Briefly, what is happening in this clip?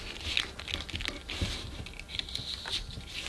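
Silicone LED diffuser strip being handled and worked along its cut slit.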